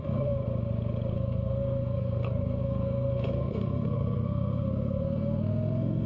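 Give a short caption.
Cruiser motorcycle engine running under way.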